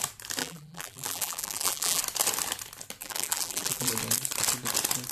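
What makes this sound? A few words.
plastic bag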